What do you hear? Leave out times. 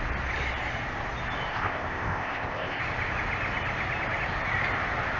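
Open-air ambience: a steady hiss of background noise.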